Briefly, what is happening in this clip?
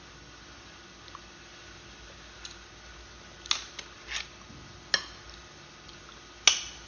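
Scattered sharp clicks and clacks of hard crab-claw shell and tableware being handled while eating crab claws, about nine in all.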